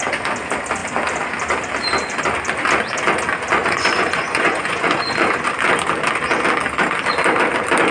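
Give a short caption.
Steady crackling patter, typical of rain falling on broad banana leaves and foliage.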